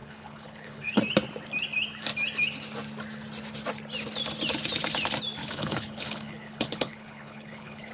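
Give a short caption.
Small birds chirping in short bursts of quick notes.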